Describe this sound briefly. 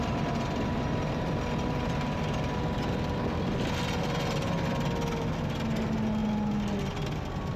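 Engine roar of an Alexander ALX400 double-decker bus's rear-mounted diesel engine, heard from the back seats of the lower deck as the bus drives along. The engine note climbs and drops with the gear changes.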